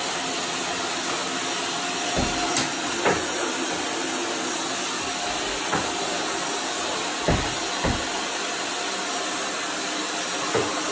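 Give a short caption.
A Shark upright vacuum cleaner switches on and runs steadily with its long extension wand and bendable under-appliance wand fitted, making a steady whooshing hiss with a faint whine.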